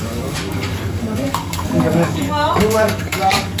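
Voices talking indistinctly in a kebab shop over steady background noise, with a few sharp clicks and knocks, the loudest about three and a half seconds in.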